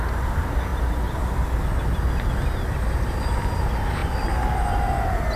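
Radio-controlled scale model of a Short S.23 Empire flying boat flying low past, its propellers giving a steady whine that slides down in pitch over the last couple of seconds as it throttles back to alight on the water. A constant low rumble runs underneath.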